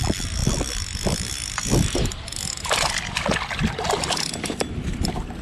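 Wind buffeting the microphone over water lapping at a kayak's hull. From about halfway in, rapid light clicks of a fishing reel as a hooked bass is fought in on a bent rod.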